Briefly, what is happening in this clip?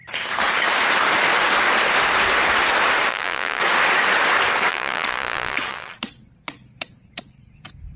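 A hammer striking and cracking chunks of frozen water-balloon ice on concrete.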